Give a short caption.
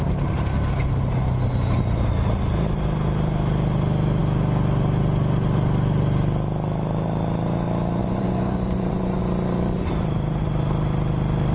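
2008 Harley-Davidson Night Rod Special's 1250 cc Revolution V-twin running under way, heard close up from the rear footpeg.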